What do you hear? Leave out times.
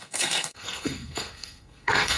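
Wooden spatula tossing parboiled potato chunks in duck fat on a parchment-lined baking tray: quick, irregular scraping and tapping against the tray and potatoes, with some crinkling of the baking paper.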